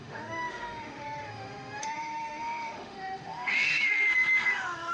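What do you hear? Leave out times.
Two domestic cats yowling at each other in an aggressive standoff.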